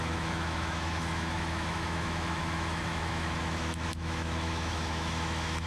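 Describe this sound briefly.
Single-engine light aircraft's piston engine and propeller droning steadily in flight, heard inside the cabin.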